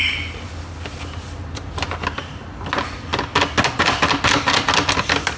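Plastic packet of pancake mix crinkling as it is shaken to pour the powder into a glass bowl, with a rapid run of crisp crackling clicks, about eight a second, starting about two and a half seconds in and lasting a couple of seconds.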